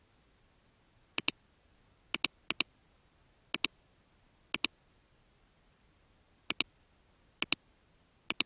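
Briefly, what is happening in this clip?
Computer mouse clicks: nine quick double ticks at irregular intervals over otherwise near-silent room tone.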